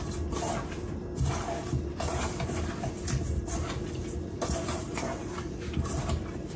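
Raw chicken pieces being mixed by hand with spices in a stainless steel bowl to marinate, with irregular short knocks and squishes of the meat against the bowl.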